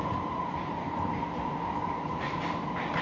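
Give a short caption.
Paris Métro MF77 train heard from inside the carriage, pulling away and gathering speed.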